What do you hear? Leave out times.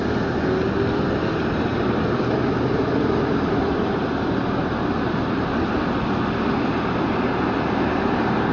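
Electric tram and trolleybus running on a city street.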